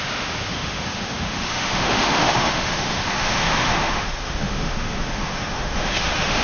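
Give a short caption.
Surf washing ashore and wind buffeting the microphone.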